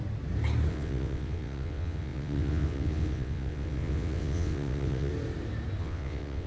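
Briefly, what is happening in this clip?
Steady low rumble of road traffic.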